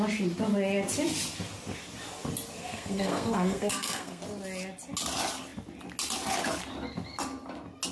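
Long metal spatula stirring potatoes boiling in water in an aluminium wok, striking and scraping the metal pan in a handful of separate clinks.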